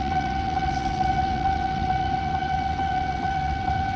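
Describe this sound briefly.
Level-crossing warning alarm sounding one steady high tone with a slight regular pulse, over a passing passenger train.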